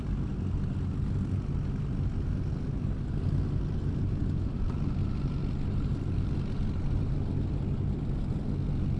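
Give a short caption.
Performance powerboat engines running at low speed, a steady deep rumble with slow shifts in pitch.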